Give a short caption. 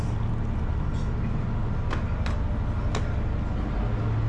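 Steady low drone of the tugboat's diesel engines heard inside the galley, with scattered clicks and knocks of a cup, a fridge door and containers being handled.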